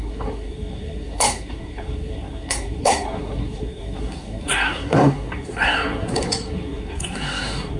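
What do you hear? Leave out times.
Close-up eating sounds of boiled crawfish: scattered wet clicks, sips and smacks as the shells are pulled apart and the meat eaten.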